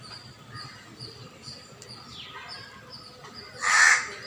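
A crow cawing twice near the end, two harsh calls of about half a second each, the second the louder.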